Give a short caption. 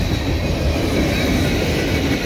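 Freight cars of a passing CSX manifest train rolling by close at speed: a steady rumble of steel wheels on the rail, with wind on the microphone.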